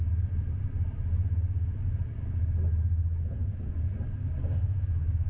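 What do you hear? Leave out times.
Steady low rumble of a moving passenger train, heard from inside the carriage.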